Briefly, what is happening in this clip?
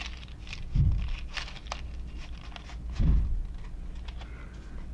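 Crinkling and rustling of a BeanBoozled jelly bean box being handled close to the microphone.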